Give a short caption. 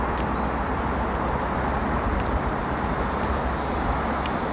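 Steady outdoor ambience: a continuous low rumble and hiss, with faint high insect chirring above it.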